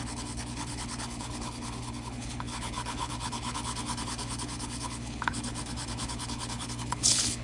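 Coloured pencil scratching on paper in quick back-and-forth strokes as an area is shaded in, faint and steady, with a short louder hiss near the end.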